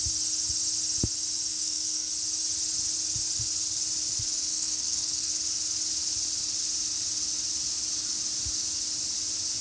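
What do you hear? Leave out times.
Cicadas singing in the tree canopy: a steady, high-pitched shrill chorus without pause.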